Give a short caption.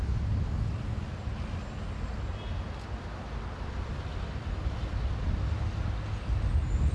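Road traffic passing on a busy road, with a steady, choppy low rumble of wind on the microphone.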